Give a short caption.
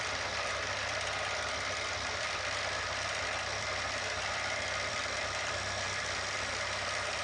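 Milling machine with an end mill cutting a clamping flat along a round bar held in a vise: a steady cutting noise over the hum of the spindle motor.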